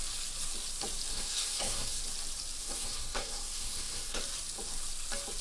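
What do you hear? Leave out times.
Pork and tofu sizzling steadily in a hot non-stick wok, stirred with a wooden spatula that clicks and scrapes against the pan.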